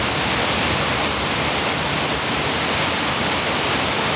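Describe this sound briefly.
A small waterfall on a rocky creek: a steady, loud rush of falling water.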